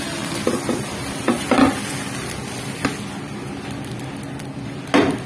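Oats chilla sizzling in a nonstick frying pan as it is tipped out onto a plate, with a sharp knock a little over one and a half seconds in. Near the end, two sharp knocks as the emptied pan goes back down on the gas stove.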